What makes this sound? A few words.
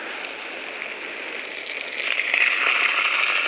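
water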